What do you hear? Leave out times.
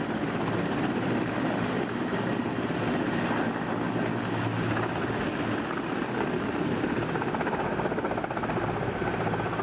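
Mi-8/Mi-17-type military helicopters flying low overhead: a loud, steady rotor and turbine noise.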